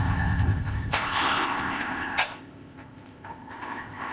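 Plastic toy police cruiser rolling and rattling as it is pushed along a hardwood floor, with a sharp knock about two and a half seconds in and a few lighter clicks from the toy being handled. A low steady hum fades out over the first two seconds.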